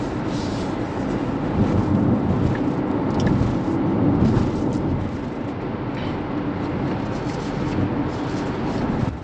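Road and tyre noise heard inside the cabin of an electric Tesla Model X cruising on a highway: a steady low rush with no engine note. The level dips briefly near the end.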